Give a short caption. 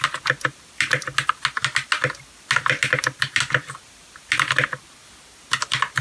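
Fast typing on a Royal Kludge RK61 mechanical keyboard with lubed linear red switches and Krytox 205g0-lubed stabilizers.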